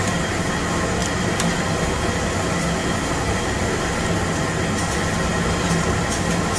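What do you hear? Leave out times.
Mysore bondas deep-frying in a kadai of hot oil: a steady sizzle mixed with the constant roar of the gas stove burner beneath it.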